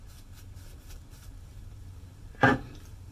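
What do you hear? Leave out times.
Gillette Fatboy adjustable double-edge safety razor scraping lathered stubble in a run of faint, quick strokes.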